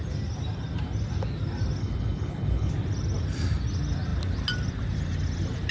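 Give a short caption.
Outdoor ambience: a steady low rumble.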